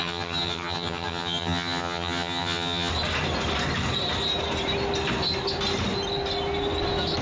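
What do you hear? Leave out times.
Bobcat S185 skid steer's Kubota diesel running at working throttle, with a steady whine and the clanking of its steel over-the-tire tracks as it drives.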